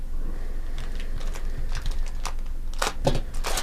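Foil wrapper of a trading card pack being torn open and crinkled: a run of short crackles that grows busier and louder in the last second or so.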